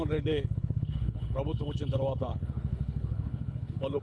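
A man speaking in two short stretches over a steady low rumble of an idling engine, its fast even pulses heard throughout.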